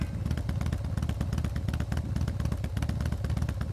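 Motorcycle engine running: a fast, even beat of firing pulses at a steady level.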